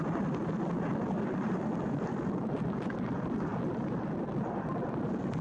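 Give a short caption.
Steady, loud roar of strong, gusty wind buffeting the microphone.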